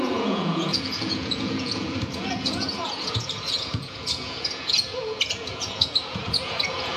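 Basketball being dribbled on a hardwood court, its short, sharp bounces scattered over the steady murmur of the arena crowd.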